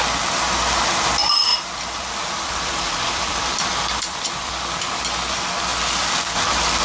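Sliced pork sizzling in a frying pan as it is stir-fried, a steady frying hiss. A few sharp clacks of wooden utensils against the pan break in, the loudest about one and a half seconds in.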